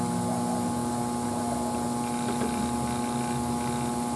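A faint, steady electrical hum, several even tones held without change.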